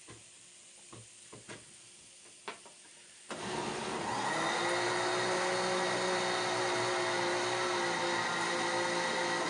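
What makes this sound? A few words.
food processor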